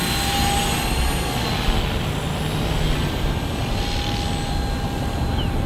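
E-Razor 450 RC helicopter in flight: its motor and spinning rotors make a steady whine with a rushing, noisy undertone.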